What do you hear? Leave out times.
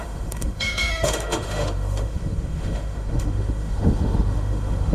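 Diesel engine of a JCB backhoe loader running steadily as it digs soil, with scattered knocks and scrapes of the bucket in the dirt.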